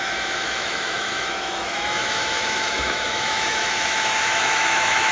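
Super old hair dryer running steadily: a motor whine over the hiss of its airflow. The whine steps up slightly in pitch about one and a half seconds in, and the sound grows a little louder.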